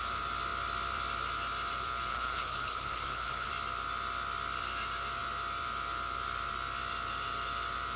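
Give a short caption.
Electric belt grinder running steadily with a constant whine over a hiss as a wooden axe handle is ground against the belt to shape it to fit the maul head.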